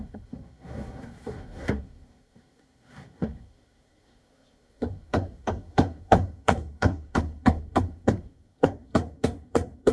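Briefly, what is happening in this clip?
Hammer driving roofing nails through corrugated roofing sheets into wooden purlins.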